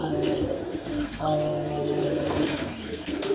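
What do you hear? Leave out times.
A flock of domestic pigeons cooing in a loft, several long, low, overlapping coos at once.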